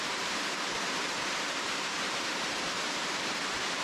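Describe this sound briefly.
Steady rain falling, an even hiss throughout.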